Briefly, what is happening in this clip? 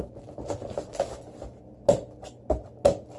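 A cardboard shipping box being opened and handled: irregular scrapes, crackles and knocks of cardboard and plastic wrapping as a stack of blank wooden skateboard decks is pulled out.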